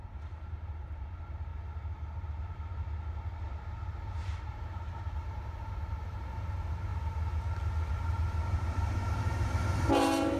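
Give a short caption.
Union Pacific AC4400CW-led coal train approaching and passing close by.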